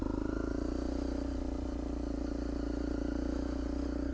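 Honda CRF250L's single-cylinder four-stroke engine running at a steady, even pitch as the bike rides along a dirt track.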